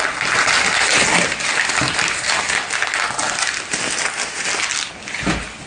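Thin magazine paper rustling and crinkling as pages are handled and turned, a dense crackle that thins out about four and a half seconds in, then a soft thump near the end.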